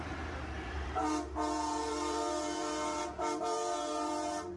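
A semi truck's air horn sounds a chord of several steady notes, starting about a second in and holding for about three and a half seconds with two brief breaks, then cutting off near the end. Underneath is the low hum of the truck's diesel engine as it passes.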